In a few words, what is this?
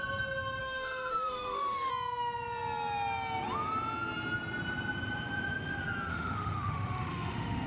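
fire engine siren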